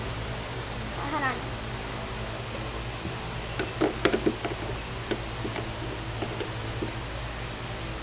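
Light clicks and knocks of hardware and a plastic grass chute guard being handled and fitted by hand to a riding mower's deck, with a quick cluster about four seconds in, over a steady low hum. A short falling cry comes about one and a half seconds in.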